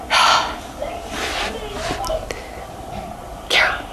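Breathing close to the microphone: a loud breathy exhale about half a second in, a softer breath a second later, and a short sharp intake of breath near the end.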